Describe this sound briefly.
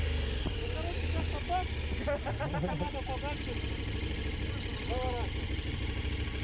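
Large KTM adventure motorcycle engine revving in repeated bursts that rise and fall, spinning the rear tyre in loose dirt during a pivot turn.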